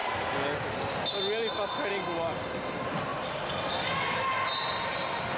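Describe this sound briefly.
Basketball game sound in a large, echoing gym: a ball dribbling on a hardwood court, players' sneakers squeaking now and then, and players' and onlookers' voices calling out.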